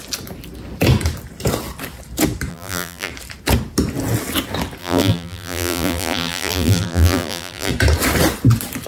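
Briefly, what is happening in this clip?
Hands kneading and squeezing a large mass of glossy slime, making irregular sticky clicks, pops and crackles.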